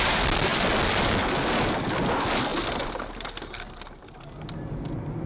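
Steady rushing noise inside a moving car, picked up by a dash camera. It drops off about five seconds in, leaving a quieter, steady engine hum.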